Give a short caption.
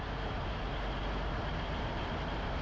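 Fishing trawler's inboard diesel engine running steadily, heard up close in the engine compartment as a loud, even drone with a low hum.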